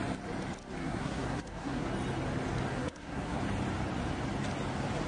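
Steady engine and road noise of a car driving along a city street, dipping briefly three times.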